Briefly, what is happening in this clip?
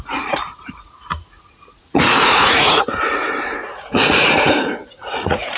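A rock climber's heavy breathing under exertion.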